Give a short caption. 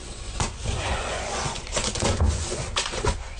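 A knife slitting the plastic wrap and tape along the seam of a cardboard box, with faint scraping and crinkling of plastic film and a few sharp clicks.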